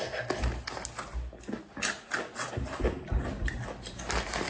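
A foil Takis snack bag crinkling and rustling as a hand works in it and lifts it, with crunching of the rolled tortilla chips. There are irregular sharp crackles throughout and a few dull low thumps.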